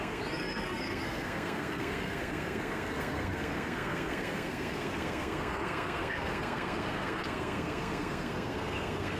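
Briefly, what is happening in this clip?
Steady rushing of muddy floodwater in a swollen river, a continuous even roar.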